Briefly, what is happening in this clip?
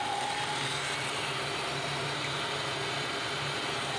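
Bangle-cutting lathe running steadily while a hand-held flat blade shaves and parts a spinning red plastic tube into bangle rings.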